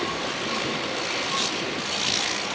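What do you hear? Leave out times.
Construction-site machinery running steadily.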